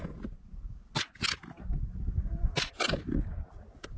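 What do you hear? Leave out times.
A CZ 452 bolt-action .22 Magnum rifle firing Norma 40-grain rounds.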